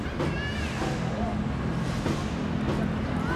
二二八和平紀念公園, Sanchong Dist., New Taipei City - Aircraft flying through
in the Park, Traffic Noise, Aircraft flying through
Rode NT4+Zoom H4n